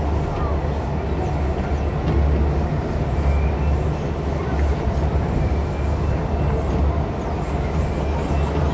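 Steady low rumble and wind noise of a Von Roll skyride gondola cabin travelling along its haul cable. Faint high chirps come and go.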